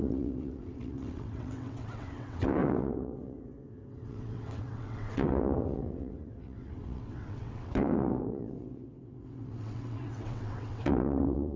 Sound effects > Objects / House appliances
METLImpt-Samsung Galaxy Smartphone, CU Giant Tub Nicholas Judy TDC
Giant metal tub impacts. Recorded at The Home Depot.
giant, metal, Phone-recording, tub